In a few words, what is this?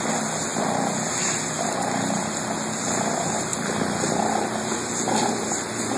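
cat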